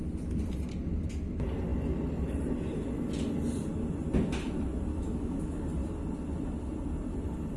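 Steady low rumble of a moving train, heard from inside the carriage through the window glass, with a few light clicks and one sharper knock about four and a half seconds in.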